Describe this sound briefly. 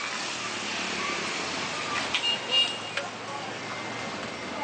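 A motor vehicle running on the street.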